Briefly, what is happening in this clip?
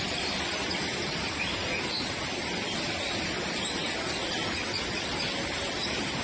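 Bird-park ambience.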